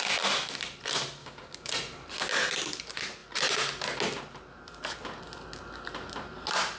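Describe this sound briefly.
Clear plastic protective film being peeled off car paint and handled, making irregular crackling and crinkling.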